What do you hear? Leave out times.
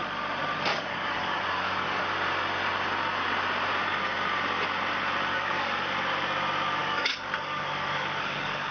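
Kubota L3901 tractor's three-cylinder diesel engine running steadily while it drags a box blade over loose dirt.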